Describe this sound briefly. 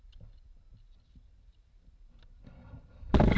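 Wind rushing over a pole-held action camera and skis sliding on snow as a skier runs down a groomed slope.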